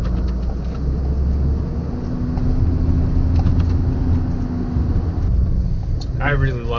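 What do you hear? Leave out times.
Pickup truck running and driving, a steady low rumble heard from inside the cab.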